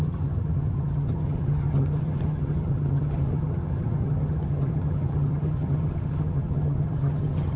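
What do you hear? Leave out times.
Loud, steady rumble of an Airbus A330-900neo heard from the passenger cabin during landing.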